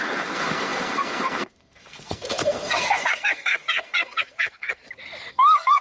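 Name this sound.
water splash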